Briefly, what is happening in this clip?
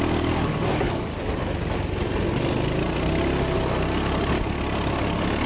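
Coleman CT200U-EX minibike's single-cylinder four-stroke engine running under load while ridden over dirt, its note rising and falling with the throttle and easing off briefly a few times.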